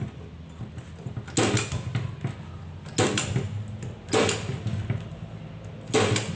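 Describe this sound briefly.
Battery spot welder firing through a handheld pen, welding nickel strip onto lithium-ion cells.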